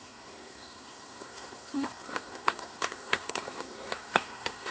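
Steady chirring of insects, then from about two seconds in, a quick, irregular run of sharp slapping taps: sandals hitting asphalt as a child runs and dances.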